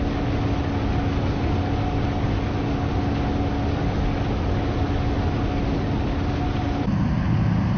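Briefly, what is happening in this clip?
Gleaner combine running steadily in the field while harvesting corn, its engine and machinery making a continuous loud drone.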